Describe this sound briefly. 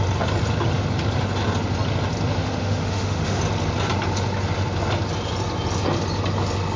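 JCB 3DX backhoe loader's diesel engine running steadily with a low hum while it digs and loads soil, with a few short knocks and clanks from the digging.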